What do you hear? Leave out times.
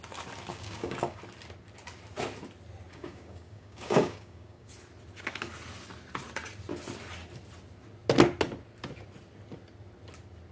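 Hands handling cardboard and paper board-game components on a table: scattered rustling, crinkling and light clicks.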